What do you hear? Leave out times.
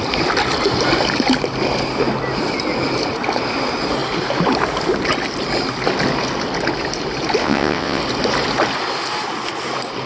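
Small waves lapping and sloshing close to the microphone, with scattered light ticks and clicks.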